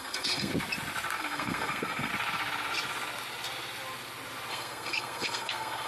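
An engine idling steadily, with one sharp knock about half a second in and a few lighter clicks near the end.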